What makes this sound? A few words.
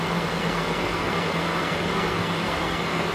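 electrical hum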